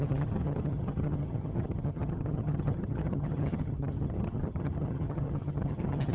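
Wind buffeting the microphone of a camera mounted on the outside of a fast-moving EMU local train, over the rumble of wheels on track as a rake of covered freight wagons passes close alongside. A few sharper clicks come near the end.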